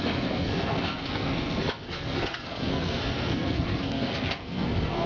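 Electric street tram running on its rails: a loud, steady rumble and clatter with scattered knocks, easing off briefly twice.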